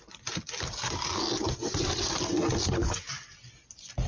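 Cardboard shipping-box packaging being handled, a dense scraping, crackling rustle that starts about half a second in and dies away after about three seconds.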